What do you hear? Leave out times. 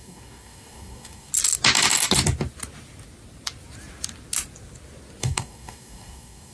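Plastic Lego pieces clicking and rattling.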